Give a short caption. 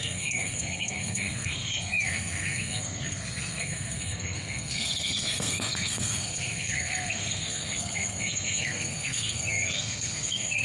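Insects trilling steadily at several high pitches, with a faster pulsing chirp above them, and many short falling bird chirps throughout.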